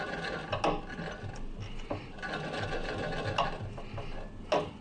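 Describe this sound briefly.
Pliers breaking and picking off leftover shards of a vacuum tube's glass envelope, with sharp clinks of glass and pliers and several stretches of crunching, scraping glass.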